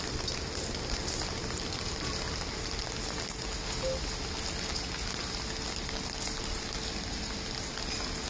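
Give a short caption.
Light rain pattering and hissing, with scattered sharp ticks of drops and a steady faint hum underneath.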